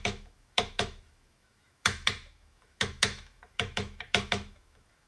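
Small mallet tapping a wooden dowel to drive a muzzleloader trigger assembly, coated in inletting compound, down into its inlet in a wooden gunstock. There are about a dozen sharp knocks, mostly in quick pairs.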